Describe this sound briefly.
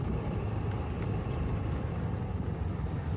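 Steady low rumble of a vehicle in motion, with no distinct events.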